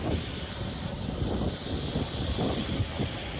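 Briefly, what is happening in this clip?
Turboprop engine of a TL-Ultralight Stream Turbo light aircraft running as the plane taxis close by: a high turbine whine over propeller noise.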